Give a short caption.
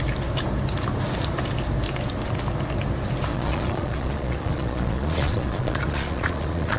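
A French Bulldog biting and chewing kernels off a hand-held corn on the cob: many short crunching bites and clicks, over a steady low hum.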